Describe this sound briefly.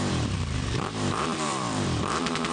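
KTM Super Adventure S's 1301 cc V-twin running through an Arrow Sonora exhaust with the rear baffle taken out.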